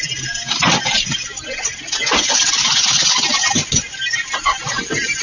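Hacksaw cutting plastic water pipe, with about a second and a half of quick sawing near the middle, and sharp knocks of pipe and fittings being handled before and after.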